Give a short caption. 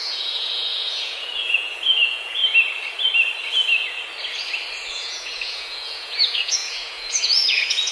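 Tomato and scrambled-egg sauce sizzling and bubbling in a pan, faint.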